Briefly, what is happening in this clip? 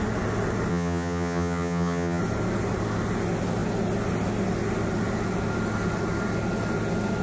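John Deere T670i walker combine harvester running steadily under load while cutting wheat: a constant engine and machinery drone with a faint high whine that comes and goes.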